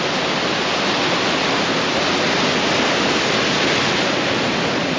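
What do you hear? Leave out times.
Ocean surf washing steadily onto the shore, an unbroken rushing noise that swells slightly a couple of times.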